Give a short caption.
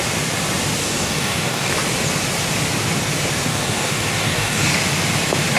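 Diesel-hauled passenger train approaching and passing at speed.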